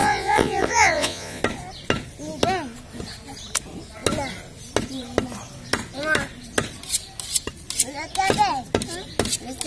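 Butcher's cleaver chopping goat meat on a wooden log chopping block: sharp, irregular strikes about twice a second.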